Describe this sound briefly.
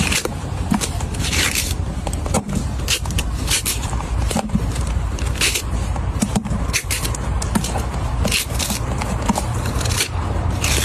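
Watermelon rind being torn and snapped off by hand.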